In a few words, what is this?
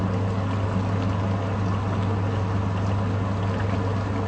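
simmering pot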